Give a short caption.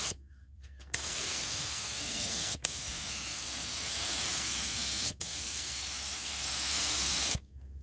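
Air spray gun spraying epoxy primer, a steady hiss of air and paint in about nine bursts with short gaps between them as the trigger is let off and pulled again. The last burst.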